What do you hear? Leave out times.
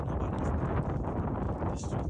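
Heavy wind rumble on a phone microphone, with irregular crunching steps on fresh snow.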